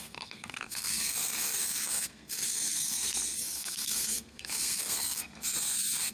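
Aerosol spray-paint can hissing in a series of about five short bursts, each under a second to two seconds long, with short clicks in the gaps between them.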